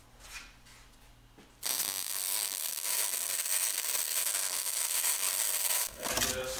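Wire-feed welder's arc burning steadily for about four seconds while laying a weld bead on a steel brake pedal; it starts about one and a half seconds in and stops suddenly. A couple of sharp clicks follow near the end.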